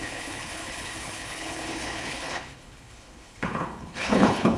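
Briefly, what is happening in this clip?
Handheld power drill/driver backing screws out of the compressor's enclosure panel.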